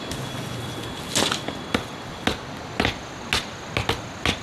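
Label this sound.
bamboo striking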